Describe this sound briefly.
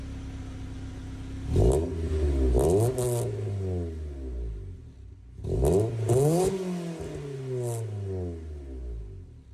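1990 Honda Civic EF hatchback's four-cylinder engine running through a Yonaka aftermarket exhaust.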